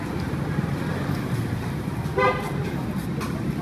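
Steady low rumble of street traffic, with one short vehicle horn toot about two and a half seconds in.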